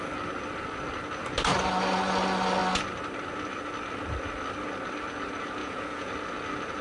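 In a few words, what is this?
lathe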